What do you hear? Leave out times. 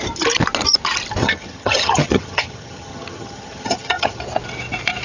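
Liquid sloshing and dripping among clinks and knocks of glass: nickel sulfate plating solution handled in glass mason jars.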